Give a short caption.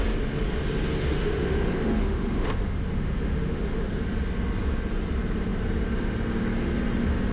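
Old converted camper van on the move: steady engine and road rumble.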